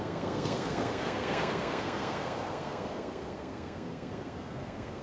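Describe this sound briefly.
Atlantic surf: waves breaking and washing in.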